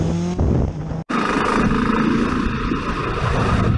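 Motorcycle engines running under way, heard from the rider's camera with wind rushing over the microphone. A brief dropout a little over half a second in marks a switch to a different bike's engine and wind noise.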